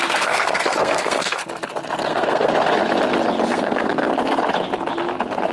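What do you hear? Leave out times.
A hand swishing and churning soapy water in a plastic bucket, with irregular splashing and sloshing, whipping the detergent into foam.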